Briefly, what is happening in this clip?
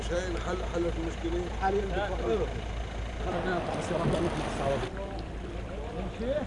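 Indistinct chatter of several men over a steady low rush of water running through a concrete culvert.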